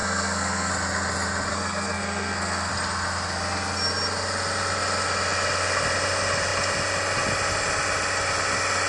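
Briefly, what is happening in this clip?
Fiat 95-55 crawler tractor's diesel engine running steadily under load while pulling a two-furrow reversible plough through the soil. The sound grows slowly fainter as the tractor moves away.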